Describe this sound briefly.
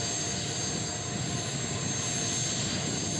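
Boeing Vertol 234 Chinook's twin turboshaft engines running on the ground, a steady high turbine whine over a broad low rush, with its tandem rotors turning.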